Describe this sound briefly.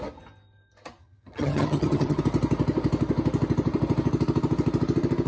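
Small single-cylinder mini bike engine, pull-started.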